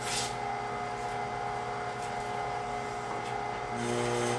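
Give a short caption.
A Carnivore 1-horsepower electric meat grinder running steadily as ground pork is pushed through its stuffing tube into a collagen casing.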